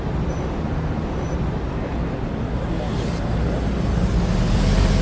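Rome Metro Line B train running, a steady rumble and hum, with a brief swell of hiss near the end.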